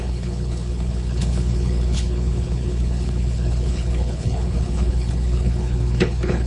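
A fishing boat's engine running steadily with a low hum, with a few short knocks on top.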